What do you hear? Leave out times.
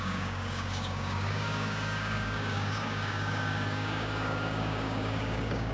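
Kioti CK4010 compact tractor's diesel engine running steadily as the tractor moves snow with its front loader.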